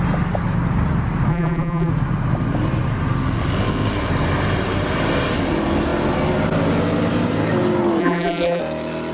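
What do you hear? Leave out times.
Car engines accelerating hard along a road, loud throughout.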